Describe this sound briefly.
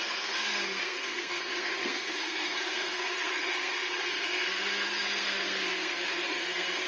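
Countertop jug blender running continuously, blending soaked chickpeas and water into houmous paste.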